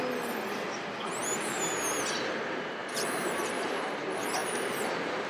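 Radio-controlled Hanomag wheel loader model driving into soil, its drive motors and gears whirring steadily with a high whine that rises and falls a few times. The whirring cuts off sharply near the end.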